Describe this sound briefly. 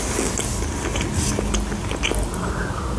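A person chewing food with the mouth closed, close to the microphone: a steady run of small wet clicks and soft crunches.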